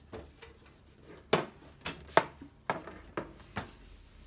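A run of about nine wooden knocks and clunks, the loudest near the middle, as an oak pendulum clock is handled and moved away and a wooden strong box is set down on the floor.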